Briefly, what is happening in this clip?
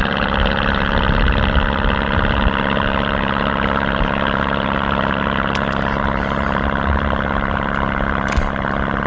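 Single-engine light propeller plane flying past low after takeoff and climbing away, its engine running steadily.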